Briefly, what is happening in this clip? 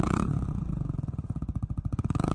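Honda Monkey mini bike's single-cylinder engine accelerating through the gears through an open aftermarket-style exhaust, its pitch climbing in each gear and dropping back at each shift.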